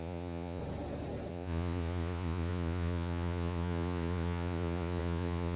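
Tractor engine driving a shaft-driven soybean thresher at work, a steady low drone with the rush of the threshing drum and fan. It gets louder about two seconds in.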